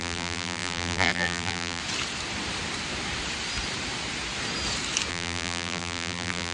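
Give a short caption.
Steady hissing ambience at a river pool, with a few faint splashes and knocks from swimmers in the water.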